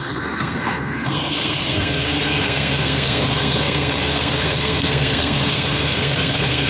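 Raw shrimp sizzling in a hot pot of sautéed garlic, onion and tomato as they are stirred, a steady hiss that swells about a second in.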